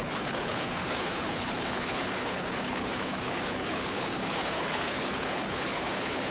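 Heavy wind rush on the microphone over a cruiser motorcycle's engine running steadily at road speed.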